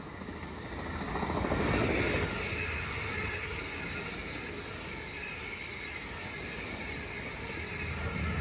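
Third-rail electric multiple-unit passenger train running past at speed. The sound swells as the front passes about a second in, holds as a steady rush and rumble while the carriages go by, and swells again near the end.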